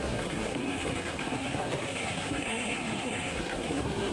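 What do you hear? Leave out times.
Train running steadily along the track, a continuous noise of wheels on rail with no change in level.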